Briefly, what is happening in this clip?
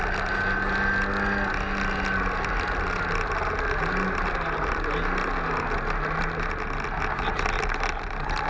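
Mk2 Ford Escort rally car's engine at speed, heard from inside the cabin, its revs rising and falling over and over as it is driven hard.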